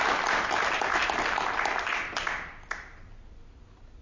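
Audience applauding in a concert hall. The clapping thins out and dies away about two and a half seconds in, ending with one last single clap.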